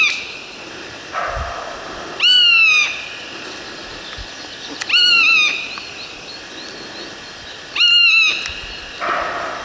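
A high, whistled, mewing animal call repeated three times about three seconds apart. Each call rises sharply, then slides down. Fainter, lower calls sound in between.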